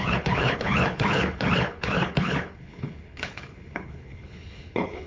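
Electric mini chopper's motor running in short pulses, its blade cutting cold butter into flour with a rough grinding sound. It stops about two and a half seconds in, followed by a few plastic clicks and knocks from the chopper bowl.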